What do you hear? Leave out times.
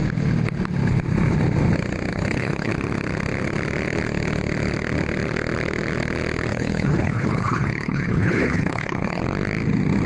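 Racing kart engine heard from on board at race pace, its pitch rising and falling over and over as the kart accelerates and slows through the corners. A few sharp knocks and rattles cut in here and there.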